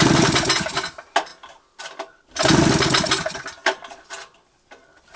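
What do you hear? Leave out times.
Rotax 503 two-stroke twin being cranked over without firing, with a compression gauge in the magneto-side plug hole.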